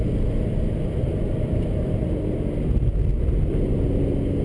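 Subaru BRZ heard from inside the cabin while driven at speed: the 2.0-litre flat-four engine's steady drone under a heavy, continuous low rumble of road and wind noise.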